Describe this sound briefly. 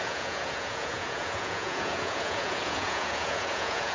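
Toy electric trains running on metal three-rail track: a steady, even whirring rumble with no breaks.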